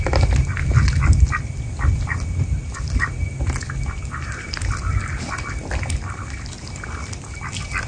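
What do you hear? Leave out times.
Cayuga ducks dabbling and drinking at a water pool: faint scattered clicks and slurps of their bills in the water.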